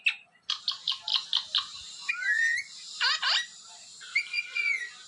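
Parakeet calls: a quick run of short falling whistles about half a second in, then squawking glides and a held whistle.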